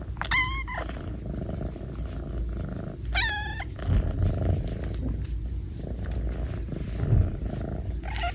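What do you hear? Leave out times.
Snow Lynx Bengal kitten purring steadily while being petted, with about nine short, high meows scattered through the purr.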